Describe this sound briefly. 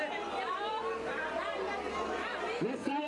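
A crowd of people talking and calling out at once, many overlapping voices with no single voice leading.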